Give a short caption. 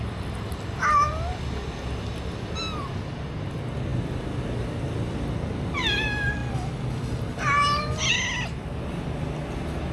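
Kittens meowing, about nine calls in all, several of them long and drawn out with a falling pitch. A steady low hum runs underneath.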